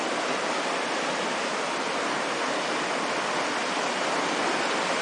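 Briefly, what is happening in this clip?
River in flood rushing steadily, its fast current churning and breaking white against a concrete bridge pier.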